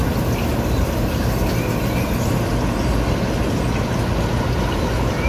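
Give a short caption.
Steady outdoor background rumble and hiss.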